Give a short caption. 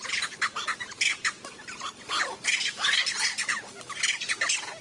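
Many short, high-pitched animal calls, rapid and overlapping, in a continuous chatter.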